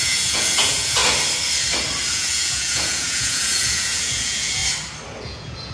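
Electric arc welding on the steel truck cargo body: a steady crackling hiss from the arc, which stops about four and a half seconds in.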